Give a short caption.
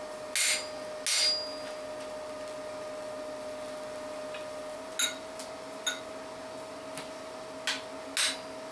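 Hammer blows on a hand-held chisel set against hot steel on an anvil. The blows are sharp, ringing and irregular, some in quick pairs and a few lighter taps, with pauses between, over a steady hum.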